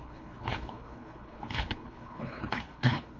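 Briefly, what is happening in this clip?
Chef's knife rough-chopping vegetables on a plastic cutting board.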